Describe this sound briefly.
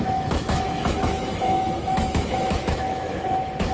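Japanese level-crossing warning bell ringing in a steady, regular ding-ding while a limited express train passes.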